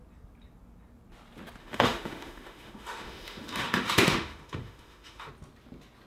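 A wooden chair knocking and scraping on the floor as someone gets up from a table, loudest twice, about two seconds apart, followed by lighter knocks and steps.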